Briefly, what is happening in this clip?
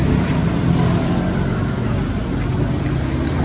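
Road traffic.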